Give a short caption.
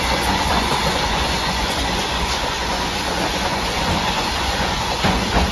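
Container wagons of a freight train rolling past, wheels clattering over the rail joints over a steady rumble.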